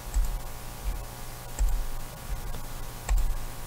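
Computer mouse clicking, three short clicks about a second and a half apart, over faint room hum.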